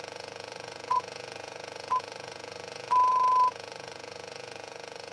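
Steady fast clatter of a film projector running, with three short, high beeps a second apart and then one longer beep.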